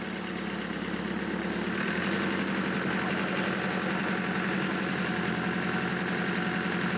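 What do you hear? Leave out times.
Farm tractor engine running steadily as its front-end loader works.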